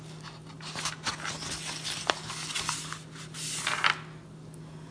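Paper pages of a picture book being turned, with soft rustles and light taps, the loudest rustle about three and a half seconds in. A faint steady hum runs underneath.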